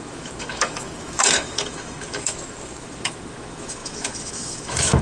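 1968 Magnavox console record changer running through its change cycle with a string of mechanical clicks and clacks as the next 45 drops from the spindle onto the platter. The loudest clack comes about a second in, and a heavier thump follows near the end.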